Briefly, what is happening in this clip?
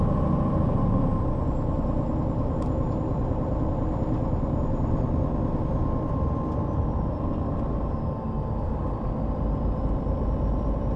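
2004 MAN NL 263 city bus's diesel engine running steadily.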